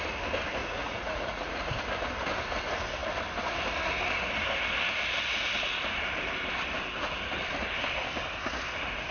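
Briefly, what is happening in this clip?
Narrow-gauge steam passenger train rolling past, a steady rumble with its wheels clicking over the rail joints.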